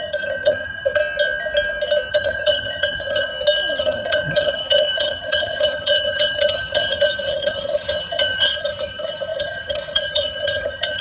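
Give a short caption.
Cowbells on the collars of walking cows, clanking and ringing without pause as the cows move.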